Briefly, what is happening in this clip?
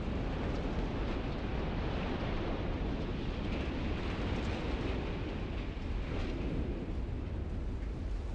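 Explosive demolition of a tall steel gasholder tower.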